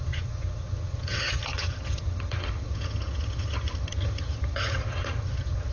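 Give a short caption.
Small paper snips fussy-cutting around a stamped image in white cardstock: a run of short, irregular snips of the blades through the card.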